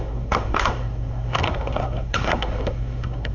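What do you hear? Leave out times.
Typing on a computer keyboard. Scattered single key presses for most of the first two-thirds.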